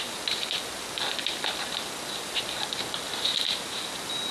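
Scissors snipping through duct tape: a quiet string of small, irregular snips and clicks.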